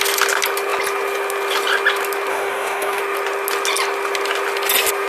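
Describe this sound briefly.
Scattered clicks, taps and knocks of hand tools and metal engine parts being handled and fitted back together, with a few louder knocks, over a steady background hum.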